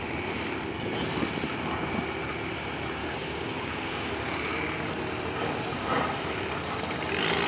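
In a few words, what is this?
racing engines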